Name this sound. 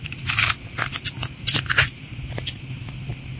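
plastic packaging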